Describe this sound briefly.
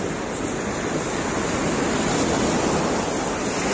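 Sea waves breaking and washing up a pebble beach.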